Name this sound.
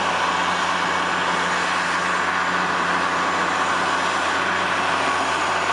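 tile plow engine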